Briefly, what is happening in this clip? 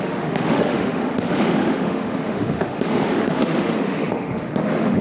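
Fireworks display.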